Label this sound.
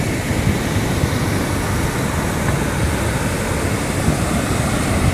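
waterfall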